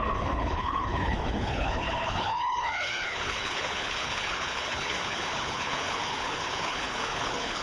Roller Coaster Screams on Big Thunder Mountain in Disneyland